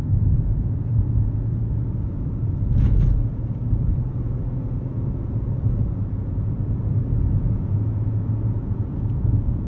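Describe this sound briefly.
Inside the cabin of a 2020 Maserati Levante GranSport cruising, its twin-turbo V6 humming under steady road and tyre rumble, heard through in-ear binaural microphones.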